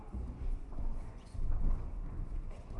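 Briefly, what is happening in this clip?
Boxers' feet stepping and shuffling on the ring's canvas platform, giving irregular dull thuds.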